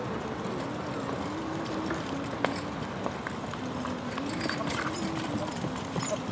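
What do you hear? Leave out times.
Pair of carriage horses trotting on a dirt arena, their hooves clip-clopping.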